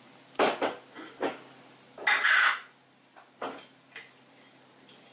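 A spoon knocking and scraping against a plastic food-processor bowl as ingredients are tipped in: several short clacks, a longer scraping clatter about two and a half seconds in, then a couple of lighter knocks.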